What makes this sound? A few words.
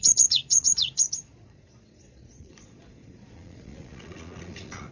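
tit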